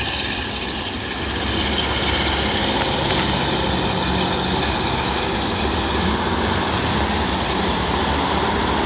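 Passenger train hauled by an Alsthom diesel-electric locomotive pulling away along the line, a steady low rumble that swells slightly about one and a half seconds in.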